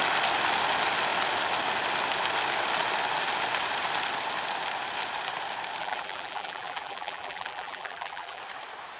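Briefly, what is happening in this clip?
A large flock of pigeons taking off together from transport crates, a dense whirring and clatter of wingbeats that fades steadily as the flock flies away.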